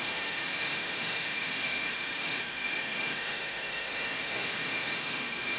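Electric drill running steadily with a copper wire wheel brush, scrubbing burnt, charred polystyrene residue off a bimetal injection-moulding screw. A continuous high whine over the hiss of the wire bristles.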